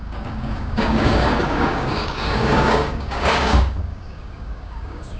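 A wooden door being pushed open, with a scraping, rattling noise that lasts about three seconds and stops about four seconds in.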